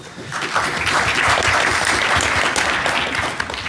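Audience applauding: the clapping builds about half a second in and tapers off near the end.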